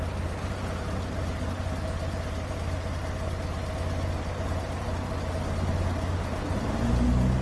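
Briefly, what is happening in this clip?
BMW R100CS air-cooled flat-twin boxer engine idling steadily.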